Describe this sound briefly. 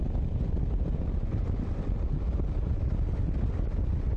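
Honda CRF1100L Africa Twin's parallel-twin engine running steadily while the motorcycle is ridden on the road, with wind rushing over the microphone. It starts abruptly.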